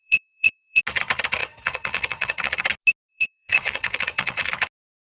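Keyboard typing: three single key clicks about a third of a second apart, then a fast run of keystrokes for about two seconds. Two more single clicks follow, then another fast run that stops abruptly a little before the end.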